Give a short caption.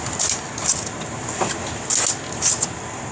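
Ratcheting torque wrench tightening a cylinder head bolt to torque.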